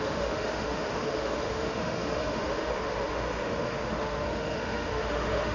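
Steady rushing background noise in a large store, even and unbroken, with a faint high whine that fades out a little before halfway.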